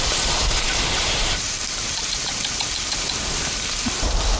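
Pork intestines (makchang) sizzling in a frying pan. About two seconds in comes a quick run of lip-smacking kissing clicks, about eight a second, the 'jjujjujju' sound made to call a cat.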